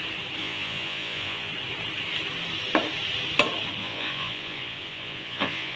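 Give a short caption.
Cabbage and pointed gourd stir-fry sizzling in a pan as a metal spatula stirs it.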